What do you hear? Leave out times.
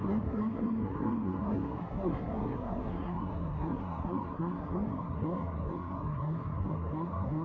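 Snowmobile engine running under way, its pitch rising and falling quickly and continually as the throttle and load change.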